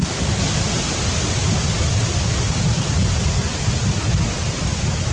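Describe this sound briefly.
Wind buffeting the microphone: a steady, loud rumble with a hiss over it.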